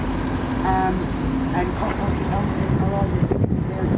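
A woman speaking in short phrases outdoors, over a steady low rumble of road traffic.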